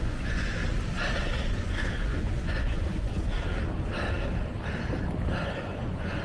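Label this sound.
breathing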